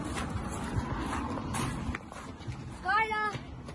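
Rough rustling and rumbling noise from people running with the camera, then about three seconds in a child's high-pitched wordless call lasting about half a second.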